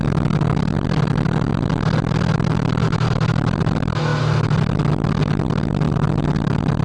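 Sport motorcycle engine running steadily at cruising speed, a constant low hum, with wind and road noise rushing over a camera mounted on the bike.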